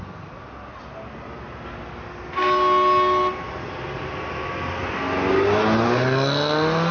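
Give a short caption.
Heavy trucks' diesel engines running and revving as they arrive.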